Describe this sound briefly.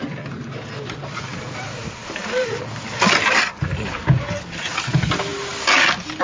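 Mason's trowel scraping and scooping cement mortar in a basin: a series of short scrapes and knocks.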